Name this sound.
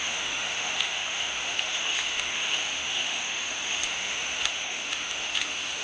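insects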